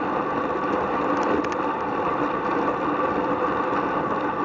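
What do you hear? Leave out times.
Road bicycle ridden at about 18 to 25 mph in a pack, heard from a camera mounted on the bike: a steady rush of wind and tyre noise on asphalt, with a few sharp clicks scattered through it.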